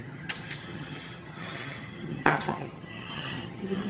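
A plastic feeding spoon clicking against a baby-food jar as food is scooped: two light clicks about half a second in, then one louder clack about two and a half seconds in.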